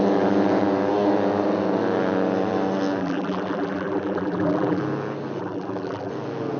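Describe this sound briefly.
150 cc four-stroke fuel-injected underbone race motorcycles at full throttle.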